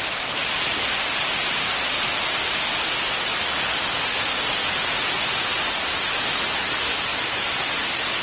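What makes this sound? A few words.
waterfall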